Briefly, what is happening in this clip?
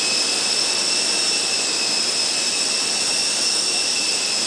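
GWS Mini Dragonfly radio-controlled micro helicopter in flight: its electric motor and rotor make a steady high-pitched whine over a rushing hiss, wavering only slightly in pitch as the throttle changes.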